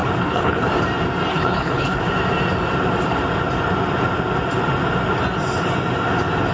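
Steady tyre, wind and engine noise inside a Honda Civic's cabin as it cruises at about 140 km/h, with an even drone.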